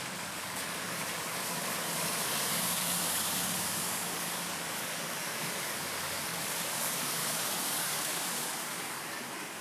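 Steady traffic noise on a wet road, with a vehicle engine's low hum through the first six seconds or so as a pickup passes close by.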